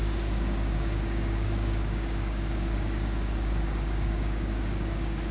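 A passenger boat's engine running steadily under way, a constant low drone with a steady hum, heard from inside the covered cabin over a steady rushing noise.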